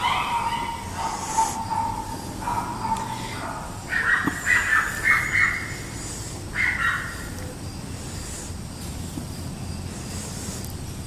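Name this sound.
animal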